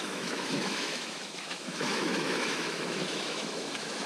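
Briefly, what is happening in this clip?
Sea waves breaking and washing up a shingle beach.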